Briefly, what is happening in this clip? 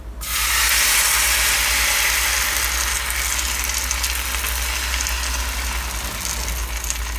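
Thin cauliflower-and-chickpea paratha batter sizzling in a hot oiled non-stick frying pan.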